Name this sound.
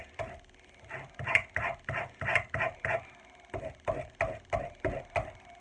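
leather strop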